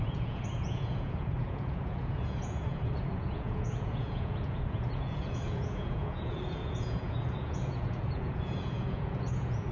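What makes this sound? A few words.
bird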